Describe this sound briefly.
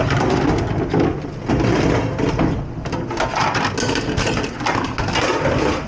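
Dishes and utensils clattering and knocking continuously as they are handled at a commercial kitchen dish station.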